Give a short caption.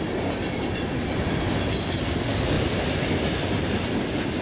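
Freight train cars rolling steadily past at close range: a continuous rumble of steel wheels on rail with repeated clickety-clack as the wheels cross rail joints.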